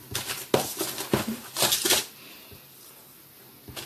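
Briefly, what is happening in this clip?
Paper and plastic wrapping rustling and crinkling as hands move and lift handmade craft gifts.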